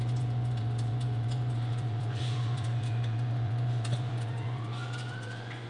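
A steady electrical or motor hum with several fainter higher tones over it. It comes on suddenly, eases off a little toward the end, and a faint rising whine shows near the end.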